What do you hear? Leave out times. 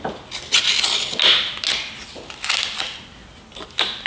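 Hand tool work on wood at a bench: irregular short scrapes, clicks and light knocks.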